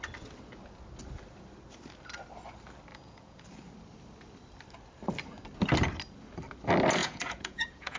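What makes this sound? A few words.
knocks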